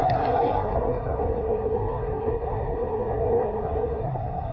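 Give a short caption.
Inside a driverless Dubai Metro train running on an elevated track: a steady rumble under a two-tone whine.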